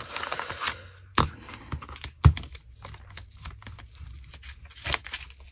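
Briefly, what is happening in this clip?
Paper being handled.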